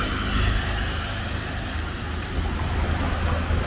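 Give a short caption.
Street traffic.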